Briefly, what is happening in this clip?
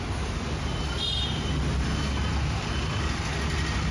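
Street traffic: a steady low rumble of passing motorbikes and other vehicles, with short high-pitched tones now and then.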